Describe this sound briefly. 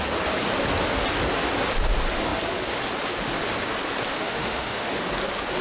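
Water polo players splashing and churning the pool water.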